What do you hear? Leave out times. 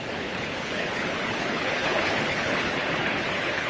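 Steady rush of surf breaking on a sandy beach, with wind buffeting the microphone.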